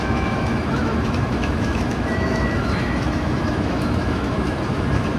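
Tokaido Shinkansen N700-series train running along the station platform, a steady, unbroken noise of the train in motion.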